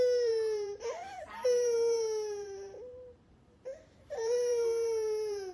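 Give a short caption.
A 15-month-old toddler crying: long drawn-out wails, each sliding slowly down in pitch, with short sobbing catches of breath between them.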